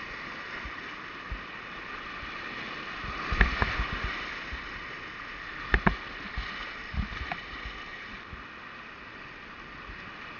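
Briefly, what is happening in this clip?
Whitewater rapids rushing steadily around a kayak.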